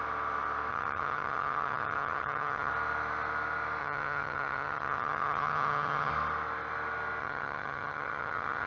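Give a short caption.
Paramotor engine and propeller running steadily at cruise power in flight.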